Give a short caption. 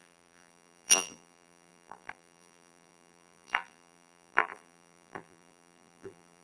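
About eight sharp taps and knocks of a kitchen knife and glass on a wooden cutting board as a small tomato is sliced and the slices are moved into a small glass bowl.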